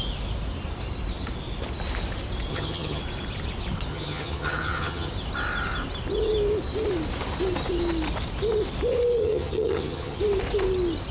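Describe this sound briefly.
Woodland birdsong: thin high bird notes.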